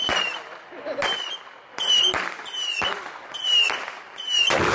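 Fireworks going off: a string of sharp bangs, about one a second, each trailed by a brief falling whistle, with a heavier, deeper boom a little before the end.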